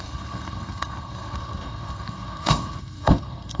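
A single bow shot: the bowstring cracks on release, and about half a second later the arrow strikes a foam target board with a louder, sharp thwack.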